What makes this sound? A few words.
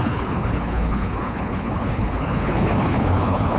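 traffic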